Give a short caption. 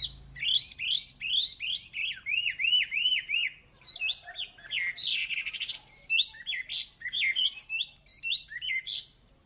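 Chinese hwamei singing vigorously: long, varied runs of rapid, sliding whistled notes repeated in quick series.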